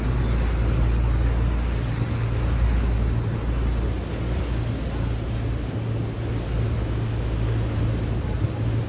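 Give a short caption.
A boat's engine running steadily with a low hum, over the wash of sea water.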